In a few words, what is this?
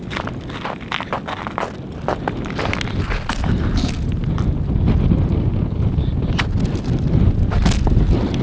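footsteps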